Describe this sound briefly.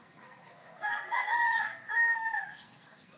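Roosters crowing again and again, about six crows in all.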